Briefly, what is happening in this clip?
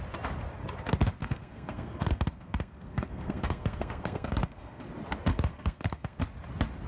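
Fireworks display.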